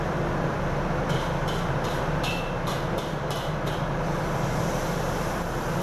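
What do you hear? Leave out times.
Steady loud rushing of a gas wok burner and kitchen exhaust during stir-frying.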